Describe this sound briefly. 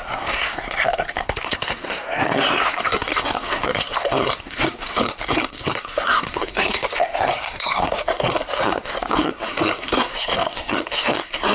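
A person biting and chewing a solid block of ice, the ice crunching and cracking between the teeth in rapid, irregular bites.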